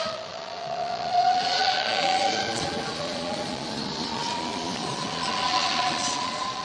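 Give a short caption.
Regional train running close past the platform: wheels rumbling on the rails under a motor whine that rises steadily in pitch as the train gathers speed.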